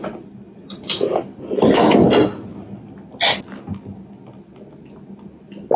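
Handling noises at the table: clicks, rustling and scraping as a foam takeout box and a paper napkin are moved, loudest about one and a half seconds in. Near the end come a few soft gulps of drinking from a can.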